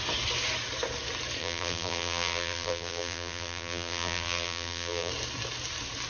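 Chicken, peas and carrot strips sizzling in a nonstick frying pan as they are stirred with a slotted nylon spatula. Faint scrapes of the spatula on the pan are heard here and there over a steady sizzle.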